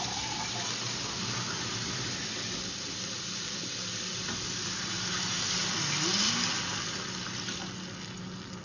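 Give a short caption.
Diced onion and carrot sizzling in hot oil in a frying pan, with scattered sharp clicks of a spatula knocking and scraping the pan as they are stirred.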